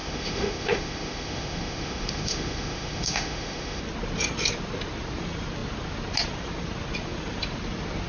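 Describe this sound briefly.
Small plastic LEGO pieces clicking as they are picked up, handled and snapped together by hand: about ten scattered sharp clicks.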